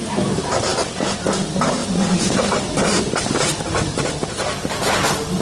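Pencil writing on paper: faint, irregular scratching strokes as words are written by hand.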